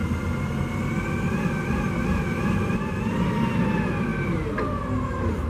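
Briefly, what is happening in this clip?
LPG engine of a 2014 Cat GP40N forklift running, its revs rising and falling as the hydraulic mast is worked, with a whine that glides up and down along with the revs.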